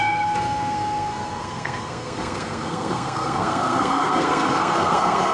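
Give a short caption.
A Melbourne B2-class articulated tram moving off and passing close by.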